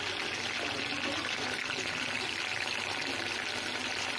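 Marinated chicken pieces shallow-frying in hot oil in a pan: a steady sizzle with dense, fine crackling.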